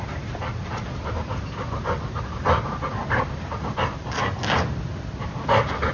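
Golden retriever panting with its mouth open: faint, quick, uneven breaths that come more often in the second half.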